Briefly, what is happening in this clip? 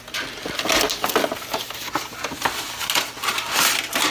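Cardboard toy-car box being handled and opened, and its clear plastic tray of five die-cast cars slid out: a string of sharp cardboard and plastic clicks and crackles.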